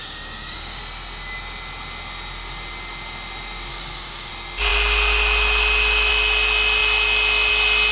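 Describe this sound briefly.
TORQ dual-action orbital polisher running a compounding pad over oxidized boat gelcoat, cutting a test spot with heavy-cut compound.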